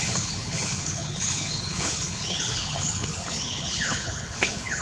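Short, high chirping calls that slide down in pitch, repeating over a steady low background rumble, with one sharp click a little before the end.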